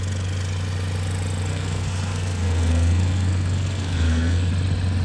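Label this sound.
construction machinery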